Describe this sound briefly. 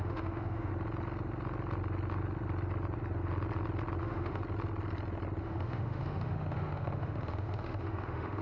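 A motor vehicle running steadily: a continuous low rumble under an unchanging hum.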